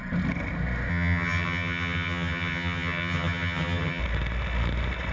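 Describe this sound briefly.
Cub Cadet riding mower's engine running steadily while mowing, heard close up from low at the front caster wheel, with a fluttering low rumble.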